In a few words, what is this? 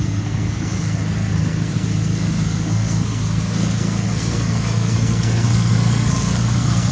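vehicle engine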